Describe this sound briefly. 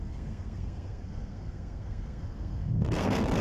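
Road rumble inside a moving car.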